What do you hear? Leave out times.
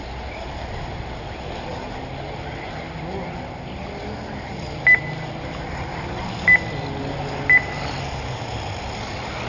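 Short, high single beeps of an RC race lap-timing system, seven of them at irregular intervals as cars cross the timing line, over a steady outdoor background.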